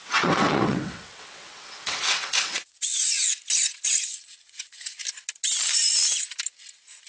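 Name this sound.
circular saw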